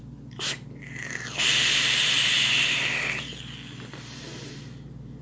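A man vaping on a box-mod e-cigarette: two short clicks, then a loud hiss of air and vapour through the device lasting about two seconds.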